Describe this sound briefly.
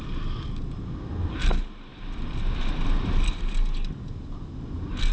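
Mountain bike descending a dirt trail at speed: wind rumbling on the camera microphone, with tyre noise on the dirt and several sharp knocks from the bike over bumps.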